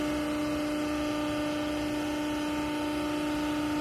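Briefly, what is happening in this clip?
TCM vertical hydraulic clothes baler's hydraulic pump and electric motor running with a steady mechanical hum.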